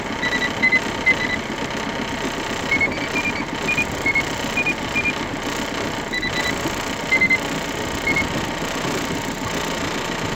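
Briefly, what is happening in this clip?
Steady running noise of a small motorboat underway.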